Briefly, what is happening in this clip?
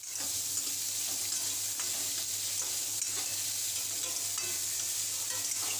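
Oil sizzling in a karahi as vegetable pieces fry and are stirred with a metal spoon.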